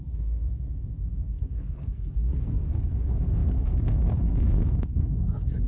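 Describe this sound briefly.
Car interior road and engine noise while driving.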